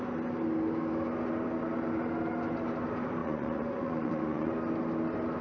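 Case 1150M bulldozer's diesel engine and drive running steadily as it grades dirt, heard inside its very loud cab: a constant drone with higher tones that slide gently up and down.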